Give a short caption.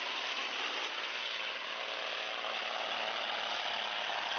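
Semi truck's diesel engine running at full throttle as it drags a heavy truck-pulling sled.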